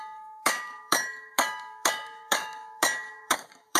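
A rapid string of gunshots at steel targets, about two shots a second, nine in all. Each shot is followed by the ringing of a struck steel plate, which fades before the next.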